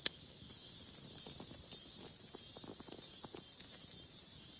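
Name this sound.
insects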